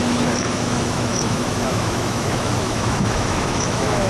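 An insect chirping: short, high chirps repeating every half second to a second over a steady outdoor hiss and a faint low hum.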